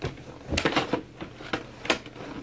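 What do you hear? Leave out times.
Hands handling trading cards and their packaging: scattered clicks, taps and rustles.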